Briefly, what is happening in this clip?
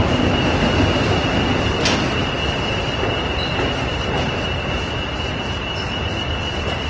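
A diesel-hauled train of coaches with a Class 37 locomotive passing and moving off, its wheels squealing on a steady high note over a continuous rumble.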